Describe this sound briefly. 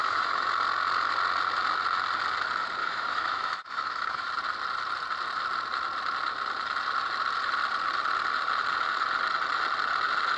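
Wind rush and a steady mechanical drone from a motorcycle riding at speed, picked up by a camera mounted on the bike.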